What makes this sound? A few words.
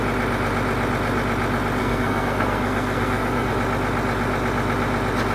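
excavator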